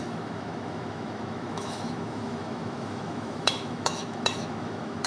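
Metal spoon against a stainless-steel pan while spooning cooked bacon mixture onto oysters: a faint scrape about two seconds in, then four sharp ringing clinks over the last two seconds.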